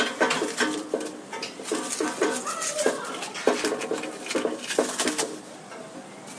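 Clinks and knocks of stainless-steel stove parts and a cast-iron burner being handled and fitted together. Short, low animal calls repeat among them.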